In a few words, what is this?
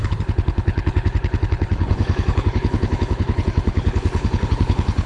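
motorcycle engine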